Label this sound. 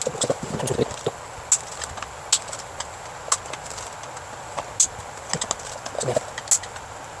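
screwdriver prying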